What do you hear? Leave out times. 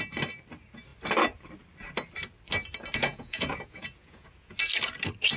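Irregular metallic clicks, clinks and scrapes of bolts and a small hand tool being worked along a Vantech P3000 rack's metal side rail on a truck bed, as the mounting holes are lined up.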